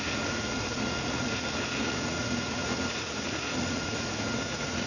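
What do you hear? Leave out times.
TIG welding arc burning on heavy-wall aluminium tube.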